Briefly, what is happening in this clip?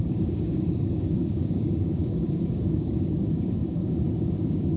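Airplane cabin noise in flight: a loud, steady low rumble that holds unchanged.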